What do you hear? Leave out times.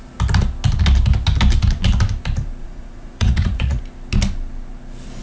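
Typing on a computer keyboard.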